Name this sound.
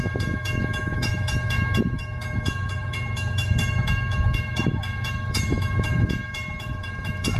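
train horn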